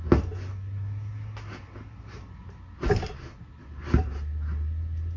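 Hands pushing and tucking fabric into a craft pumpkin, with several short knocks as it is handled on the table. A low hum comes and goes underneath.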